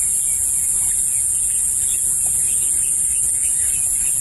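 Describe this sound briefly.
Steady high-pitched chorus of insects with birds chirping now and then.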